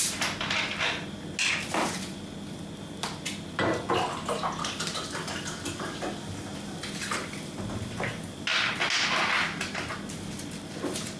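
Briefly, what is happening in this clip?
A glass and a plastic bottle of orange soda handled on a kitchen counter: a few sharp knocks and clinks scattered through.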